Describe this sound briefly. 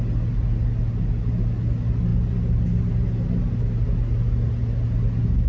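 Steady low hum and rumble with a faint hiss, unchanging, with no distinct events.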